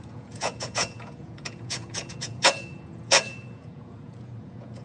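Scattered sharp clicks and light metallic clinks of small screws and tools being handled against an aluminum railing bracket. The two loudest clinks, about two and a half seconds in and half a second later, ring briefly. No power tool is running.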